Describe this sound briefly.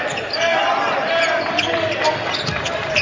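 Live basketball game sound in an arena hall: a ball bouncing on the hardwood amid many overlapping voices from players and crowd.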